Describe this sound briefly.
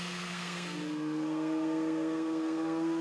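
Ford Focus 2.0L PZEV four-cylinder engine under load on a chassis dynamometer, its pitch rising steadily through a long pull.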